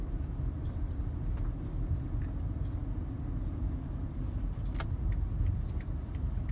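Road noise inside a moving car's cabin: a steady low rumble of engine and tyres. A few light clicks or rattles come between about four and a half and six seconds in.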